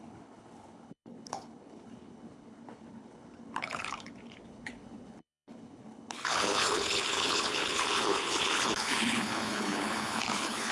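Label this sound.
milk frother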